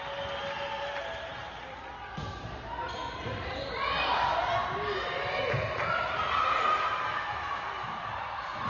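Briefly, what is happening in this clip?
Indoor volleyball rallies: repeated slaps of the ball being dug, set and hit, with players calling and shouting between contacts, echoing in a gymnasium.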